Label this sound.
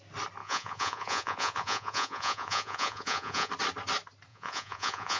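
grater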